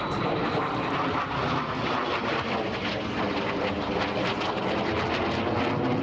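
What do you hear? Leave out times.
F-22 Raptor fighter jet's twin F119 turbofan engines, heard loud and continuous as the jet flies overhead. A sweeping, wavering tone shifts through the noise as it passes.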